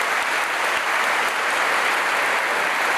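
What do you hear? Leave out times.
Large audience applauding.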